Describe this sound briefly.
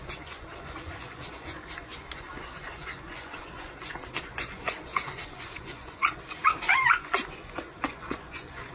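Newborn puppies nursing, giving faint, high-pitched squeaks and whimpers amid scattered soft clicks.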